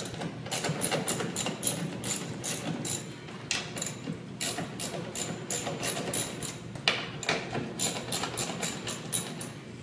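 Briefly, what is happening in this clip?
Hand ratchet wrench clicking in quick runs of strokes with short pauses, working the bolts of the metal shipping brackets that hold a network switch chassis to its wooden pallet.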